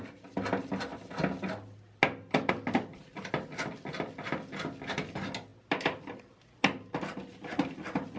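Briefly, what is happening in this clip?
Hand screwdriver turning the CPU heatsink's retaining screws in a server's metal chassis: a dense run of clicks, scrapes and small knocks, with a few short pauses.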